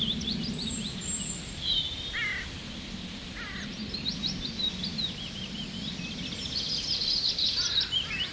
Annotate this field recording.
Birds calling close and from a distance. Zoom H2N